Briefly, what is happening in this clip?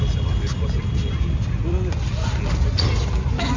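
A basketball bouncing on a hard outdoor court during live play, sharp irregular bounces, with players' and spectators' voices in the background.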